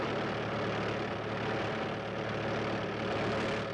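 A motor vehicle engine running steadily, heard through the hiss and hum of an old optical film soundtrack.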